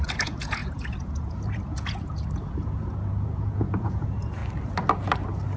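Small splashes, drips and clinks of water and plastic toys as little hands dabble in a shallow plastic water table, scattered and irregular, loudest about five seconds in, over a low steady hum.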